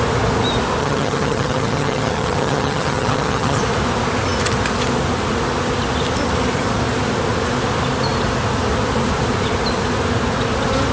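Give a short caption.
Steady buzzing hum of a honey bee colony in an opened hive, with a few faint clicks.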